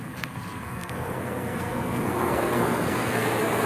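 Steady rushing noise of a distant passing vehicle, growing gradually louder and then cutting off sharply at the end.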